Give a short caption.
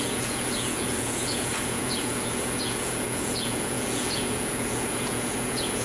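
Summer outdoor ambience: a steady high insect drone.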